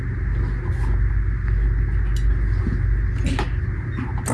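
Low steady hum with a few faint ticks, then near the end a handheld desoldering gun's vacuum pump switches on with a loud, steady buzz as it sucks molten solder off a capacitor lead.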